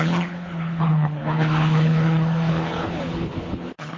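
Seat Leon race car's engine pulling hard at high revs as the car climbs past, a steady strong tone whose pitch wavers and dips about three seconds in. A cut near the end brings in another race car's engine.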